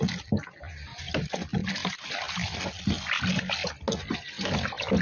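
Wet clothes being worked by hand in a tub of rinse water, with irregular splashing and sloshing.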